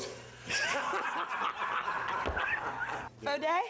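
Laughter, with a woman laughing and others chuckling and talking over it; a short burst of voice near the end.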